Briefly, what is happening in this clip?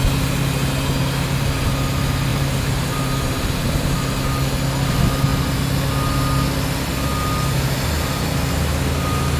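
Heavy vehicle engine running steadily.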